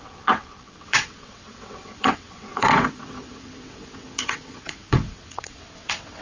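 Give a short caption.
Clicks and clacks of a homemade marble-run chain-reaction machine: glass marbles rolling and knocking against wooden rails, and small wooden and plastic parts tipping over and striking the wooden desk.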